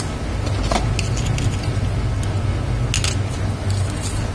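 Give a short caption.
Small toy cars being handled and pushed by hand: scattered light clicks and knocks, with a few short whirring scrapes of their wheels.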